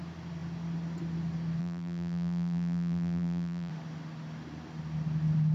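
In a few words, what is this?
hum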